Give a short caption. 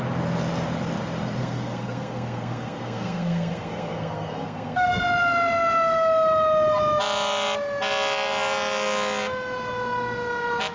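Fire engines responding: a siren winding down slowly from a high pitch, diesel engines passing.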